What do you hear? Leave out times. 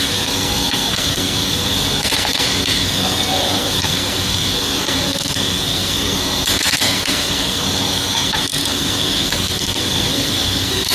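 Click-type torque wrench and socket on cylinder head bolts: sharp metallic clicks now and then as the bolts are torqued down in stages.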